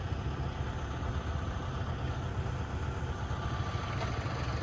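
Farm tractor's diesel engine running steadily, with a low even pulsing.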